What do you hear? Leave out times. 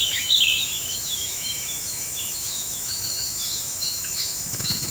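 Outdoor nature ambience: a steady high-pitched insect drone runs throughout.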